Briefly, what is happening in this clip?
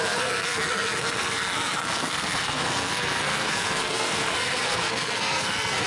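Several 270cc micro sprint cars' single-cylinder engines running on a dirt oval, their notes overlapping and rising and falling as the cars go around.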